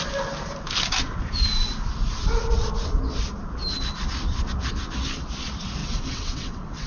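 A hand wiping down the metal table of a radial drill, rubbing over the metal in a run of short, irregular strokes, with one sharper knock about a second in.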